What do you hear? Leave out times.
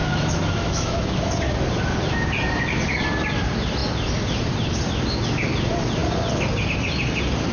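Yellow-vented bulbuls calling.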